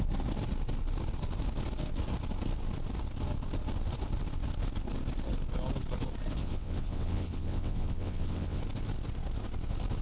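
Steady cabin noise of a Ford Puma driving on a wet road: a deep rumble of tyres and engine, with rain ticking on the windscreen.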